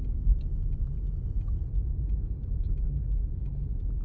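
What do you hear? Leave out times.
Steady low rumble of a car driving along a street, heard from inside the car: engine and tyre road noise.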